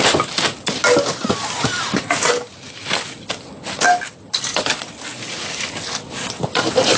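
A machete hacking and scraping at dry leaf litter and soil to clear the ground, in irregular sharp strikes with rustling leaves.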